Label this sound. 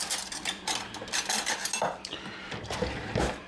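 cutlery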